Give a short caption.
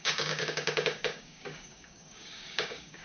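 A plastic zip tie being pulled tight through its ratchet.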